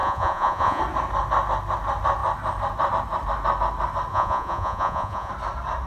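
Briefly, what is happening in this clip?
The recorded steam exhaust of a Peckett industrial locomotive, played by a Zimo MX648R DCC sound decoder through a tiny 20 × 20 mm speaker in an O gauge model. It chuffs in a steady, even rhythm as the model runs.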